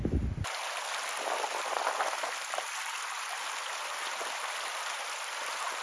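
A shallow mountain stream babbling and splashing over rocks, a steady hiss of running water that cuts in suddenly less than a second in, after a brief low rumble.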